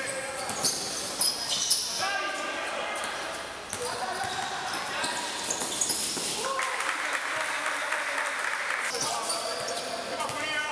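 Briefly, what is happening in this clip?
Indoor basketball game in play: the ball bouncing on the court amid indistinct shouting voices of players and spectators, all echoing in a large hall.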